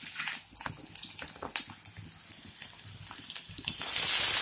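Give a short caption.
Spoon stirring and clicking against a metal kadai of onions, garlic and curry leaves frying in oil.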